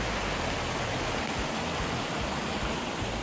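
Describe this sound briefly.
Steady rushing of a swollen river running high and fast.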